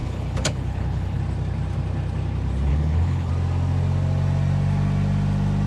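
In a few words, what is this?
utility vehicle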